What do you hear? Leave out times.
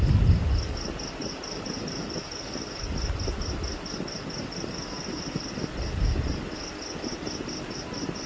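Soft handling noises, a few separate swells, as connection wires are worked through the hollow shaft of a ceiling fan's stator.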